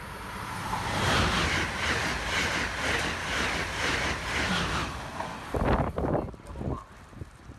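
Amtrak Acela high-speed electric trainset passing through a station at speed: the roar of wheels on rail and rushing air swells in about the first second, then runs loud with a regular pulsing about twice a second. A few loud low gusts of the train's wind hit the microphone near the end as the train goes by, then the sound fades.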